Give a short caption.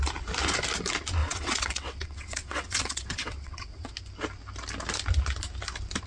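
A person biting into and chewing a Cajun Cheddar Cheeto.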